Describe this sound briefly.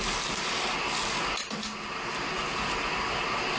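Continuous rustling and crackling of artificial Christmas tree branches being handled and spread out, with scattered small clicks.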